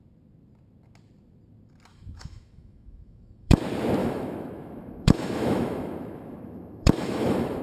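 Three rifle shots, about a second and a half apart, fired at a soft body-armour vest on a dirt berm; each sharp crack is followed by a long rolling echo.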